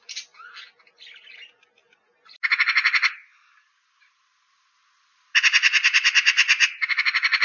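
Eurasian magpie chattering: rapid rattling bursts, a short one about two and a half seconds in and two longer ones near the end. Faint budgerigar chirps come before them.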